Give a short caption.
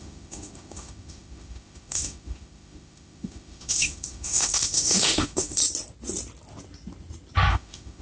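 Close-up mouth sounds of biting and chewing juicy stir-fried pineapple chunks.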